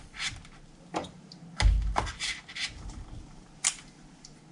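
Miniature glass jam jars being set one by one into a foam-and-cardboard insert: a series of light clicks and knocks, with a duller thump about one and a half seconds in.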